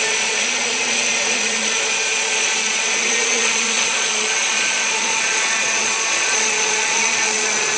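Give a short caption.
Electric power tool motor running steadily under load at a workbench.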